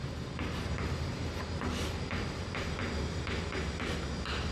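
Chalk writing on a blackboard: about a dozen sharp, irregular taps, two or three a second, with light scratching between them as the letters are formed.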